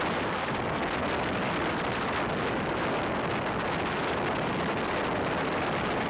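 Steady rush of wind on the microphone of a camera riding on a moving motorbike, mixed with the bike's running and road noise, even throughout.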